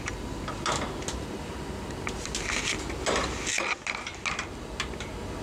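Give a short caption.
Irregular rustling, scratching and clicking on towel bedding as the cats move about, coming in short clusters with quieter stretches between.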